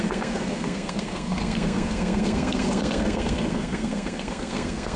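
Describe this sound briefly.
Mountain bike being ridden over a rough trail.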